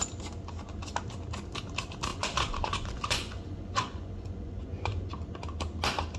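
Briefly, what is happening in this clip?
Screwdriver tightening the wire-terminal screw of a double-pole 40-amp circuit breaker: scattered small clicks and scrapes.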